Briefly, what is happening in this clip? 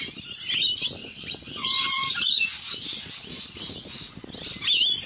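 A flock of rainbow lorikeets chattering in rapid, high-pitched calls, with a couple of short pauses.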